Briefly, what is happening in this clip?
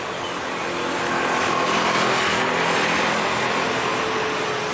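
Light rail tram approaching a station.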